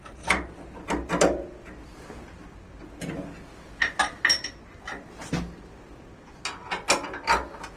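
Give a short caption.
Clicks and knocks as the lathe chuck is turned by hand and indexed on its dividing plate.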